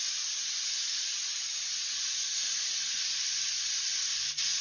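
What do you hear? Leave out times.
Steady high hiss of compressed air from a gravity-feed spray gun, blown over fresh paint to evaporate the thinners.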